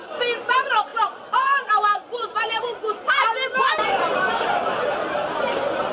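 A single voice speaking in short, rapid phrases for about four seconds, then a sudden cut to a steady background of crowd chatter.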